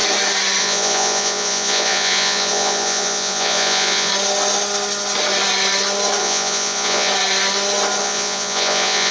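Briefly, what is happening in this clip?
Small electric motor of a motion-activated owl bird scarer running its wing-flapping mechanism.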